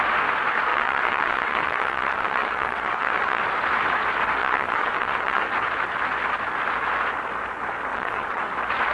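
Studio audience applauding steadily, heard through an old broadcast recording that cuts off everything above the middle treble.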